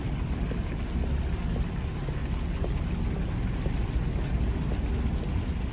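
Small fountain jets splashing and trickling into a shallow water channel, over a steady low rumble.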